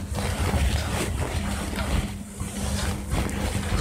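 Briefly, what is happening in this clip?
Whiteboard duster rubbing across a whiteboard in repeated wiping strokes, a faint swishing scrape, over a steady low hum.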